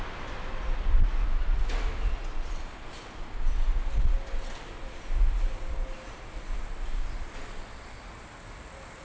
Kanaalweg Tunnel Underneath 17/04/2019 @ 9.52Am. A repaired file, less clipping from the wind. A fine art masters project on spatial interaction. recorded under the tunnel/underpass on kanaalweg on my journey to and from my studio. Recorded just after rush hour.
Overste den Oudenlaan, Utrecht, Netherlands, 17 April 2019, 09:52